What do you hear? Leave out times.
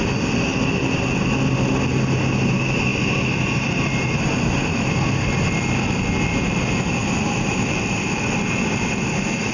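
Rockwell B-1B Lancer's four General Electric F101 turbofan engines running as the bomber rolls past at low speed.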